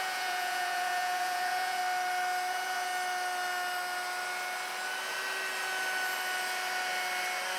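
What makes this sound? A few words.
router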